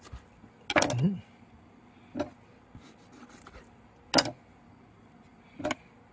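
A kitchen knife slicing raw grey mullet into sashimi pieces, each cut ending in a sharp knock of the blade on the cutting board. There are four knocks, about every second and a half.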